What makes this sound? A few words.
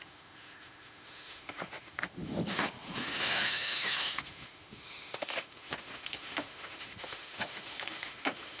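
cordless drill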